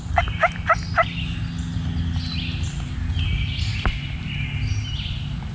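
Turkey calling: four quick, loud notes about a quarter second apart. Songbirds sing in the background, and there is a single sharp click about three and a half seconds in.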